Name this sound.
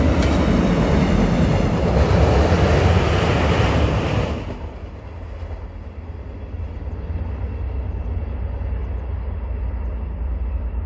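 diesel train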